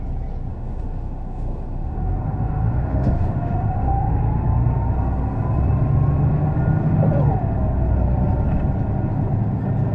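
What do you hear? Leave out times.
1999 Setra S 315 NF bus with ZF gearbox accelerating.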